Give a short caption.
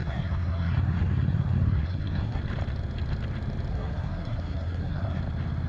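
Cruiser motorcycle engine running under way, heard from the rider's seat. Its note swells and eases several times as the throttle is opened and rolled off.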